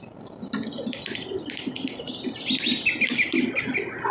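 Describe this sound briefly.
Small songbirds chirping at a bird feeder.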